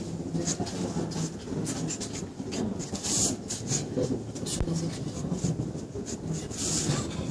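Marker pen drawing on a card: a series of short, scratchy strokes of the felt tip rubbing across the surface. A single sharp click about five seconds in.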